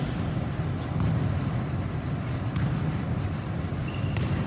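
A volleyball is struck by players' hands during a rally: four sharp smacks about a second and a half apart, over a steady low hum of the hall.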